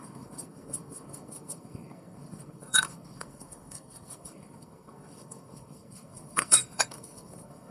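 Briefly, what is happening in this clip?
Sharp clinks of a utensil against tableware.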